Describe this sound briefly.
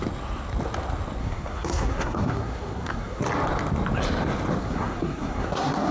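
Quick, rhythmic footsteps of someone running on foot.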